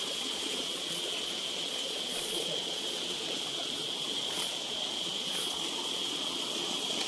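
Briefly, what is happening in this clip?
Small forest stream rushing and splashing over rocks in shallow cascades, a steady rush of water, with a steady high-pitched drone over it.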